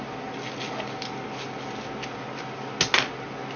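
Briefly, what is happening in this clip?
Handling sounds on a wooden cutting board as a fish fillet is laid out and a knife is taken up.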